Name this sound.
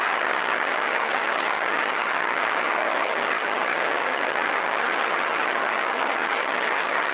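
applause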